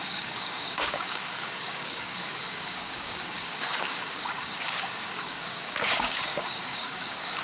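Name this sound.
stone splash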